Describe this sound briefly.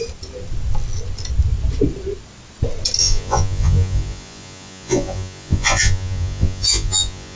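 Sheet-metal cover of an HP desktop PC power supply being worked loose and lifted off its case.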